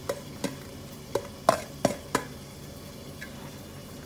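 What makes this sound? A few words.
utensil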